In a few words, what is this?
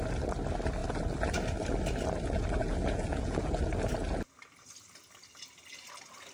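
liquid pouring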